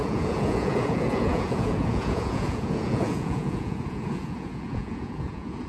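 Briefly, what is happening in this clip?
EF210 electric locomotive and a 22-wagon Koki container freight train passing at high speed.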